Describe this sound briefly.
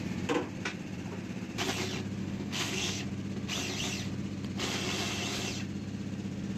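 Steady mechanical hum of workshop machinery running, with a constant low drone.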